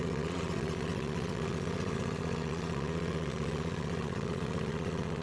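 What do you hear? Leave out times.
John Deere D125 riding mower's V-twin engine running loud with its muffler removed, straight piped, while the mower is driven.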